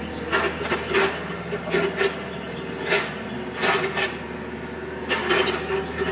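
Kubota KX91-2 mini excavator's diesel engine running steadily while its bucket drags through pit gravel and dirt, giving repeated short scrapes and squeals about once a second or so.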